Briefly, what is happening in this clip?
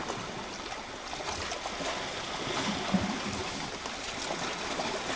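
Small sea waves washing against shoreline rocks.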